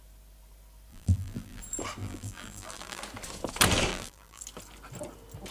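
A spaniel stirring excitedly at the offer of a walk: a sudden thump about a second in, then scuffling and short dog sounds, with a louder rush of noise near four seconds as a door handle is worked.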